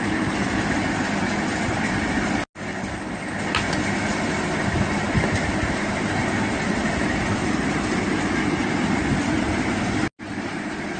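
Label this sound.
mechanical hum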